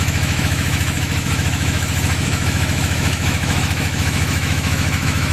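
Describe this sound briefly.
A heavy engine idling steadily.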